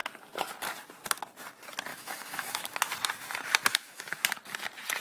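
Folded paper crinkling and rustling in irregular crackles as hands pull open the flaps of an origami boat.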